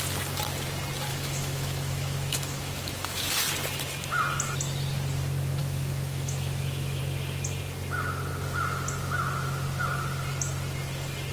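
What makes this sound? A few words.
birds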